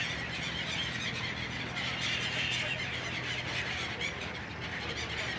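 Many gulls calling at once, a dense overlapping chatter of high cries, over a steady low hum from a boat's engine.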